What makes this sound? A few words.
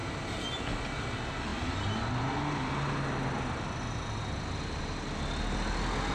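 traffic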